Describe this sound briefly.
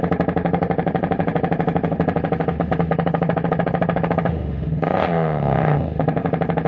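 Yamaha single-cylinder motorcycle idling loudly through an aftermarket stainless-steel CAT racing exhaust, with a pulsing beat.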